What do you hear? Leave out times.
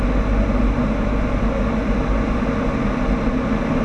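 Cessna 152's four-cylinder piston engine and propeller droning steadily, heard from inside the cockpit in flight.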